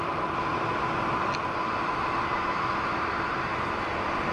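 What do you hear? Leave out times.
Steady road traffic noise with a constant high-pitched hum running through it.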